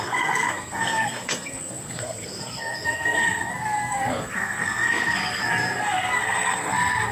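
Roosters crowing faintly, several long crows one after another.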